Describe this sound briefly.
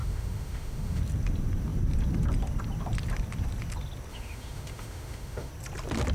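Wind and water noise around a small fishing boat.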